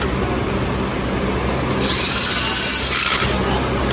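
A handheld power tool run against a car air-conditioning compressor, in one burst of about a second and a half starting about two seconds in, over a steady low hum.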